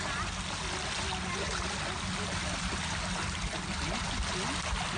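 Choppy lake water washing and lapping against a stony shore, with a steady low wind rumble on the microphone and two short low thumps about four and a half seconds in.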